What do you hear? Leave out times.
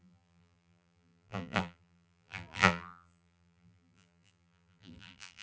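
Metal stunt-scooter parts knocking together during assembly.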